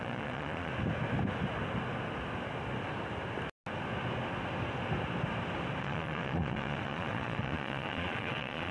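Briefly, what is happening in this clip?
Distant approaching CSX diesel locomotive, a steady low rumble and hum under open-air wind noise.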